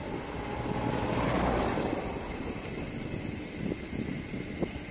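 A van passing by in the opposite lane, its engine and tyre noise swelling to a peak about one and a half seconds in and then fading. Underneath, a steady rush of wind on the microphone of a moving bicycle.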